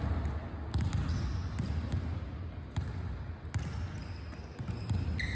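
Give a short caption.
Basketballs being dribbled and caught on a hardwood gym floor, sharp thuds at irregular intervals echoing in a large hall.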